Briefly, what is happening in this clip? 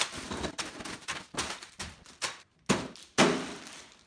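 Bagged plastic model-kit parts being tipped out and handled on a table.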